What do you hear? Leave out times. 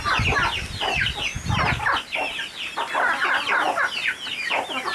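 A brood of chicks peeping nonstop, a dense stream of short, high, falling peeps, with hens clucking among them.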